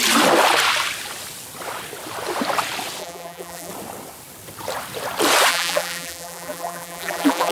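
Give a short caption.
Gentle ocean waves breaking and washing up a sandy beach.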